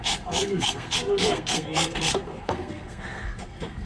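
A knife scraping the scales off a large wavy-lined grouper: quick rasping strokes, about four a second, that ease off for about a second near the end.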